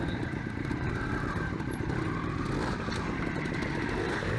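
Trials motorcycle engine running in fast pulses, with a rising rev near the end.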